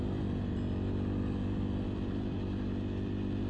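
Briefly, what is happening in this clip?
Kawasaki KLX150 dual-sport motorcycle's single-cylinder four-stroke engine running steadily under way on a gravel road.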